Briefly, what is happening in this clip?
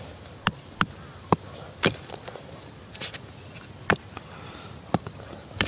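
Small hatchet chopping thin branches into kindling.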